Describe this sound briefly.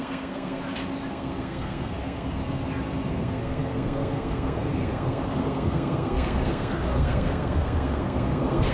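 Interior running sound of an NGT8B tram moving along the street: a steady electric hum over the rumble of wheels on rails, with scattered clicks and rattles.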